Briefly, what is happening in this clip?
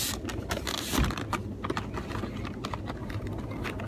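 Cardboard camera box being handled: scraping and rubbing as the inner box slides and the flap is folded shut.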